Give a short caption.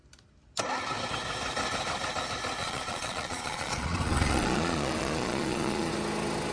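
Onan Microquiet 4000 RV generator engine, fitted with a new carburetor, being started.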